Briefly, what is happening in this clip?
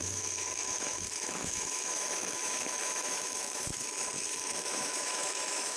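Stick (arc) welding: a steady crackling hiss as a bead is run on steel plate.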